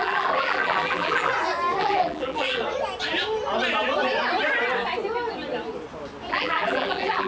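Several people talking over one another in a room: overlapping chatter with no single clear voice, dipping briefly about five and a half seconds in.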